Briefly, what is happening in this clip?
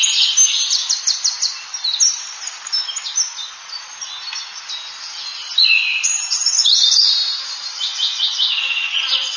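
Songbirds singing.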